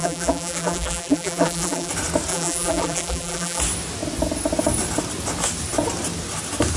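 Pen writing on paper: faint, irregular scratching strokes.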